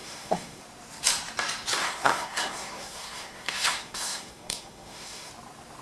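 A page of a hardcover picture book is turned and smoothed flat by hand. There is a quick run of short papery rustles and swishes over a few seconds.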